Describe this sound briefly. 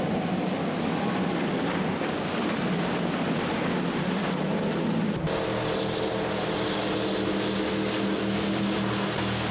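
Powerboats running past at high speed through choppy water. First comes a center-console with four Mercury 350 outboards, heard mostly as a rough rush of engine, spray and wind.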